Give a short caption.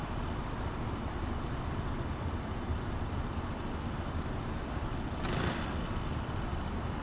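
Steady road and traffic noise of a car driving through city streets.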